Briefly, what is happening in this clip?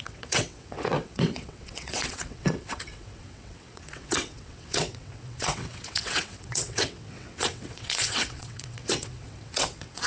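Hands squeezing, folding and stretching glossy slime with glitter and confetti mixed in: irregular sticky clicks, pops and crackles in clusters, with short quieter gaps between handfuls.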